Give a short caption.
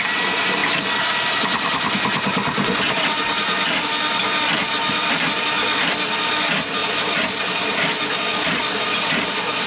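Electric drain-cleaning machine running steadily, its spinning cable knocking rapidly as it works through a grease clog in a kitchen sink drain line.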